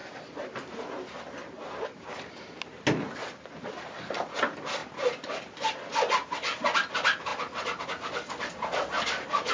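Paintbrush scrubbing oil paint onto a stretched canvas in short quick strokes. The strokes are sparse at first, then come thick and fast after a single knock about three seconds in.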